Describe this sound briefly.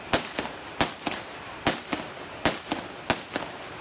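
Aerial fireworks bursting overhead.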